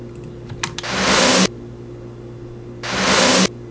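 Reversed snare drum sample playing solo: two swells of noise, each building up over about two-thirds of a second and cutting off suddenly, about two seconds apart.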